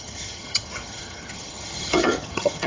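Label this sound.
tool handling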